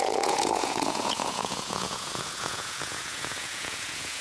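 A crackling, fizzing noise, dense at first, that dies down over about two seconds into a steady hiss.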